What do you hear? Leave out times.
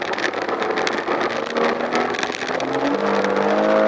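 Porsche Boxster S (987) flat-six engine heard from inside the cabin while driven hard, its pitch climbing under acceleration and falling back at the gear changes, over steady road and wind noise.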